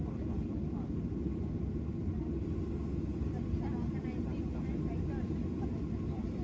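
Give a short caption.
Boeing 737-800 cabin noise while taxiing: a steady low rumble and hum from its CFM56-7B jet engines at low power, heard from inside the cabin, with faint passenger voices underneath.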